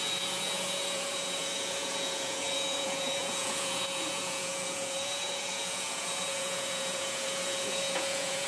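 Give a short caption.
Wet/dry shop vacuum running steadily with a constant whine, its hose sucking dust and lint out of the base of a gas dryer cabinet.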